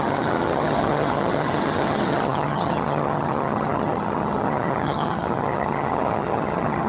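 Steady outdoor background noise with a low, even rumble, and a few faint high chirps about two and a half and five seconds in.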